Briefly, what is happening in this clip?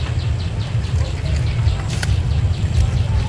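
Lotus leaves and dry plant stalks rustling and crackling as they are handled and picked, with a few sharp snaps.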